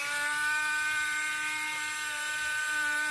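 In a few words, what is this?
multi-tool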